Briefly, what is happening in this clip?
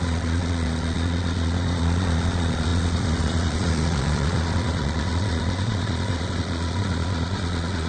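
Kawasaki ZRX1200 DAEG's inline-four engine with an aftermarket PMC megaphone muffler being started.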